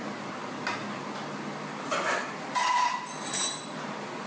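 Kitchen knife knocking and scraping on a stone countertop while fresh pasta sheets are cut into strips: a single tap about a second in, short scraping clatter around two to three seconds in, then a bright metallic clink.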